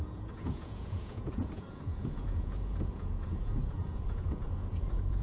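Low rumble of a car moving off slowly over snowy ground, heard from inside the cabin, with irregular low knocks. The rumble grows louder about one and a half seconds in.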